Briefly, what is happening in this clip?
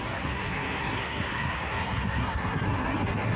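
Moving car's road and engine noise heard from inside, with wind buffeting the microphone as a steady rushing and low irregular rumble.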